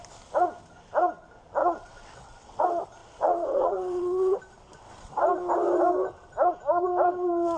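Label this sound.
hound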